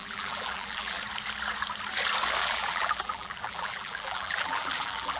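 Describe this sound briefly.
Creek water trickling and splashing.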